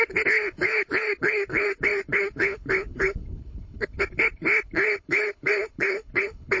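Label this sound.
duck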